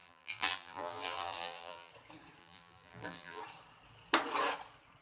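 Ghee poured from a plastic measuring jug into a large pot of crushed carrots and sugar, a steady pouring hiss that starts suddenly. About three and a half seconds in, a louder stretch as a metal spoon stirs the mixture in the pot.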